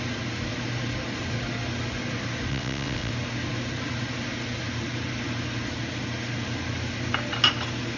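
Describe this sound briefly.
Metal tongs clinking against a nonstick pan a few times while tossing spaghetti.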